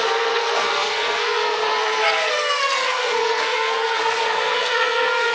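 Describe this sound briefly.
Open-wheel racing cars' V8 engines screaming continuously around the circuit, several at once, their pitch sweeping down and up as cars brake, shift and pass, over a steady high engine drone.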